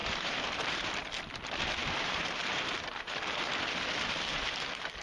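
Loud, crackly rustling of a fabric boat cover dragging against the microphone, stopping abruptly at the end.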